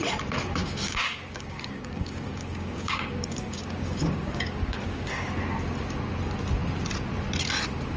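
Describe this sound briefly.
Chopsticks and a spoon clicking and knocking against a ceramic bowl as rice noodles in curry broth are stirred and lifted.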